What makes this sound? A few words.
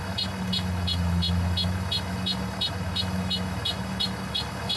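combine harvester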